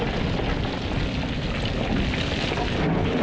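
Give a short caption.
Volvo EC300EL hybrid excavator working in a rock pile: its diesel engine runs under load, its pitch rising and falling as the boom and bucket move, with rocks clattering and scraping against the bucket.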